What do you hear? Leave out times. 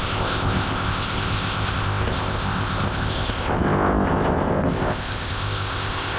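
Wind buffeting the microphone while descending under an open parachute canopy.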